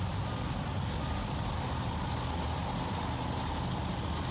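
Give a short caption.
Monster truck engine revving hard during a donut run.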